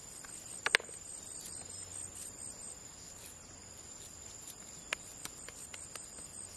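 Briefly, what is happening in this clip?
Insects trilling steadily at a high pitch.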